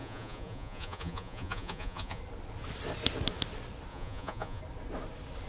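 Typing on a computer keyboard: faint, irregular key clicks, with a quicker run of keystrokes about three seconds in.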